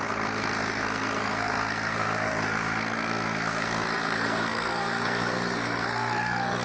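Diesel tractor engine running hard under heavy load while pulling harrows, a steady drone whose pitch creeps up slightly about four and a half seconds in.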